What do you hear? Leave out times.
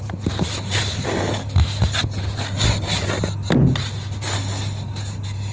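Hardwood pieces of a corner joint handled and fitted by hand: wood rubbing and scraping against wood and the bench, with scattered light knocks.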